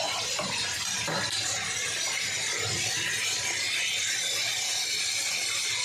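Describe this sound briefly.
Curry masala of onion, tomato and yogurt sizzling in oil in a pan.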